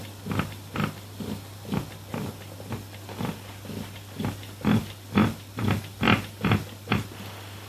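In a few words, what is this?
stepper motor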